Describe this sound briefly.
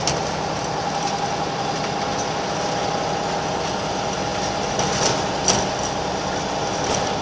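Scania L94UB bus's rear-mounted diesel engine running steadily, heard from inside the passenger saloon, with scattered sharp rattles and clicks from the bus interior.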